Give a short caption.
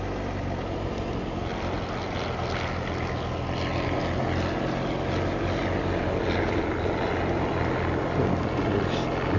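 A light propeller aircraft's piston engine running steadily at low power, as when taxiing or holding for take-off.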